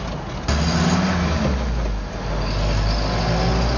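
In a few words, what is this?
car engine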